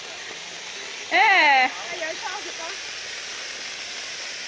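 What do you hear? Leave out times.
Ground fountain firework spraying sparks with a steady hiss.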